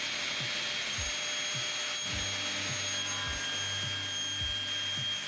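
Circular-saw bench (table saw) running at full speed with a steady high whine, its blade cutting along the edge of a wooden table-leg blank clamped to the sliding carriage.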